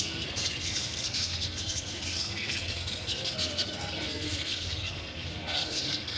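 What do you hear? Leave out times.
A flock of caged budgerigars chirping and chattering: many short, high calls overlap without a break, over a steady low hum.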